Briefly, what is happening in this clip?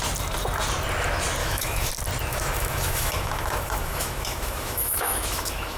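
Close-miked chewing of a mouthful of rice and curry, with many small wet clicks and smacks.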